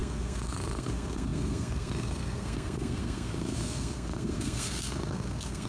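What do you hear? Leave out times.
Domestic cat purring steadily, a low continuous rumble, close up while being petted.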